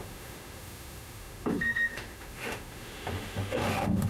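A fish stick scraping and knocking against wood as it is pushed through a drilled hole in a wooden ceiling: a few scattered scrapes and clicks, a brief squeak about two seconds in, and more rubbing near the end.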